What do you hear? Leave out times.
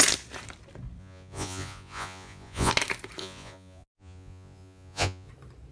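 Hands squishing and stretching slime. First come a few longer sticky crackling bursts.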